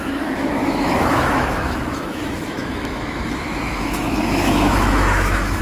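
Cars passing on the road one after another, their tyre and engine noise swelling and fading: one passes about one and a half seconds in, another around four and a half to five and a half seconds in.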